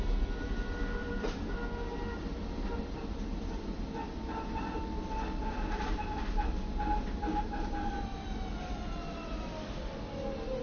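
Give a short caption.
Electric minibus riding, heard from inside the cabin: a low rumble with the traction motor's thin whine on top and a few rattles.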